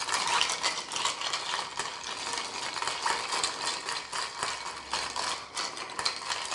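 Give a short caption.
Bar spoon stirring ice cubes in a glass mixing glass.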